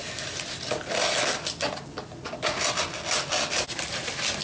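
Kraft paper sleeve around a potted plant rustling and crinkling as it is handled and opened, in short irregular scrapes and crackles.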